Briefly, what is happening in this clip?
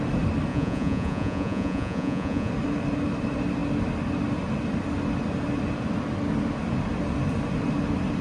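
Interior running noise of an Alstom R160A subway car moving through a station.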